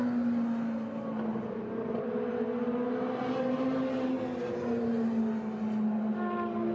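Super Formula race cars' turbocharged two-litre four-cylinder engines running on track, loud and continuous, with more than one engine note overlapping and their pitch rising and falling. A new, higher engine note comes in near the end.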